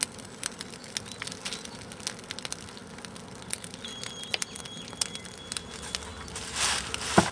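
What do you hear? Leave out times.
Ground fire crackling and snapping irregularly in dry grass and undergrowth.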